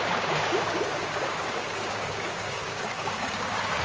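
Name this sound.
ocean waves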